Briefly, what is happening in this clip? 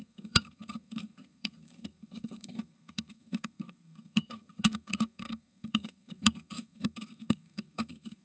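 Metal dental hook scraping and picking crushed meringue out of a Blue Yeti microphone's metal grille, right on the microphone: a dense, irregular run of small scratches, ticks and crunches.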